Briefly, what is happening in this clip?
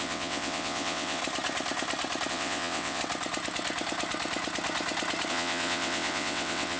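Peter 25 hp diesel engine running steadily with an even, rapid firing beat, belt-driving a 7-8 inch irrigation water pump under load.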